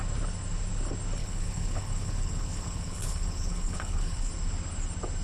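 Crickets chirping steadily in the night, over a low steady hum, with a few faint ticks scattered through.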